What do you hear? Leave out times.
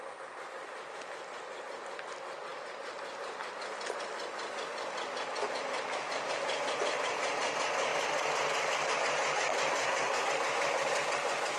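Vintage Bristol single-deck bus's diesel engine running as the bus passes close by and pulls away.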